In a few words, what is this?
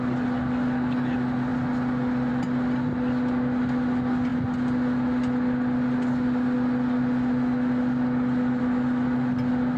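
wrench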